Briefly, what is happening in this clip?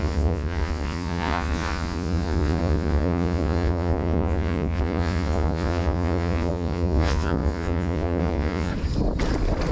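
Enduro motorcycle being ridden: engine running under loud, steady wind buffeting on the microphone.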